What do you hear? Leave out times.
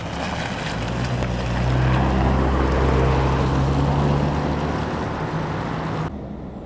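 Cars driving past one after another, their engines changing pitch as they accelerate and shift gear, heard in several separate passes.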